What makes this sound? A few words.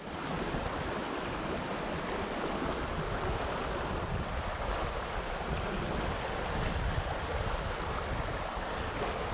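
stream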